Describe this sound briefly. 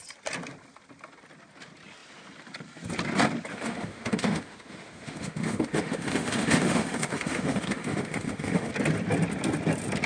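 Canoe hull breaking through thin skim ice.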